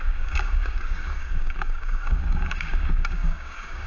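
Ice hockey skating heard from a helmet-mounted action camera: a steady low rumble of wind and movement on the microphone under the hiss of skate blades on ice, with several sharp clacks of sticks and puck.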